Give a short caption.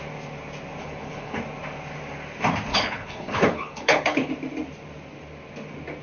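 Household handling noises: a couple of faint clicks.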